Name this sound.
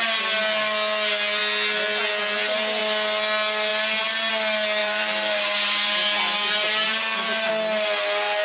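power saw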